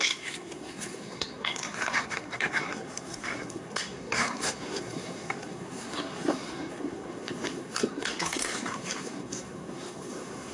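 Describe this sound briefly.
Scattered light metallic clicks and clinks as a screwdriver and gloved hands work the chrome pushrod tubes and their clips on a Harley-Davidson V-twin engine.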